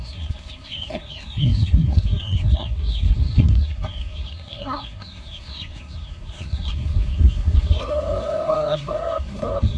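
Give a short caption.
Backyard hens clucking while they peck at a watermelon.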